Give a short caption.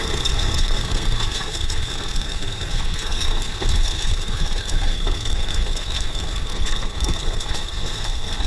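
Engine of an all-wheel-drive 2x2 off-road motorcycle running at low revs, its pitch falling and rising several times as the throttle changes. A steady high-pitched whine sounds alongside it, with occasional knocks.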